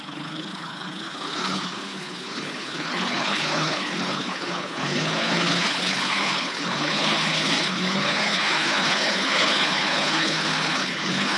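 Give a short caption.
Leaf blower engine running under throttle with a rush of air, its pitch and loudness rising and falling as it is worked.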